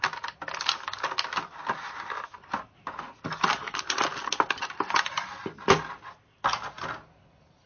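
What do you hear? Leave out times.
Unboxing a folding alloy card-style toy gun.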